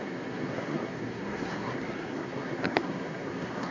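Steady wash of river water with faint lapping, and a short sharp click about three seconds in.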